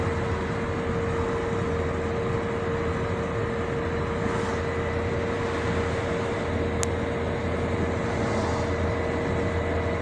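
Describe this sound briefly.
Car driving, heard from inside the cabin: a steady drone of engine and road noise.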